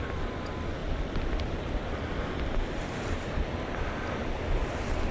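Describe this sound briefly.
Steady rushing noise with a heavy low rumble: wind buffeting the microphone, over the sound of water flowing out through the dam's outlet channel.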